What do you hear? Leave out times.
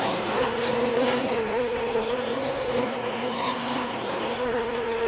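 Richpeace single-head computerized quilting machine running, its needle head stitching.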